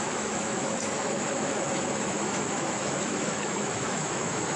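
Steady high-pitched drone of insects, with a few faint clicks, the sharpest about a second in.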